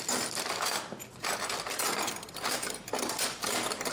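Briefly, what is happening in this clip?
A knife scraping a spread across crisp toasted bread: a run of short, irregular rasping strokes.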